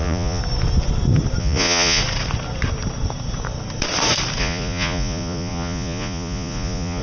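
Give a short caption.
Gunshots fired on an outdoor range, heard from some distance.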